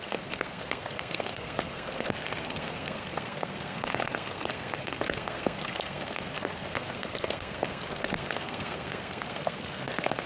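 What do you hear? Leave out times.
Rain falling.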